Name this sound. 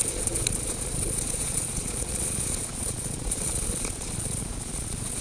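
blowing snow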